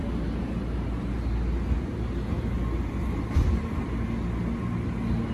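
Tobu 60000 series electric commuter train rolling past at low speed, its wheels and running gear making a steady rumble on the track. A single sharp knock is heard a little past halfway through.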